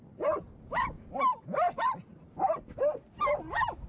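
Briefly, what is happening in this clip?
Hunting dog barking without pause at a mink hidden under a boulder, marking the quarry it has found.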